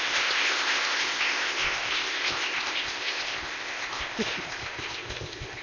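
A large audience applauding, strongest at the start and gradually dying away.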